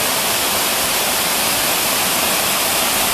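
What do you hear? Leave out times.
Waterfall: water rushing down a sloping rock face and into a shallow forest stream, a steady, even rushing noise.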